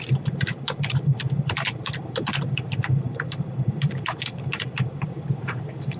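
Typing on a computer keyboard: a faint, irregular run of key clicks.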